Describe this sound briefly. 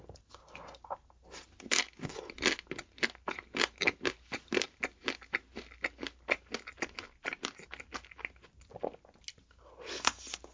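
Close-miked biting, crunching and chewing of a chocolate-and-almond-coated ice cream bar, the hard chocolate shell cracking in quick, irregular crunches.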